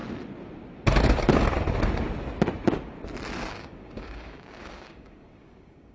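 Aerial fireworks shells bursting: a loud boom about half a second in, then several sharp bangs, with the echoing noise fading away over the last couple of seconds.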